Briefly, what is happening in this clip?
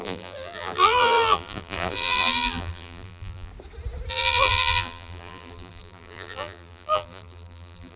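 Goats bleating, about five separate wavering calls spread out, with quieter pauses between them.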